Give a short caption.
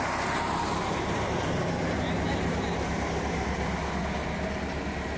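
Eicher 333 35 HP diesel tractor engine running steadily under load, driving a wheat thresher, with the thresher's continuous mechanical noise mixed in.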